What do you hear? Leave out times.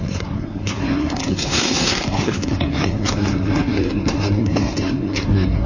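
Flaky freezer frost crunching and crackling as it is pressed and scraped.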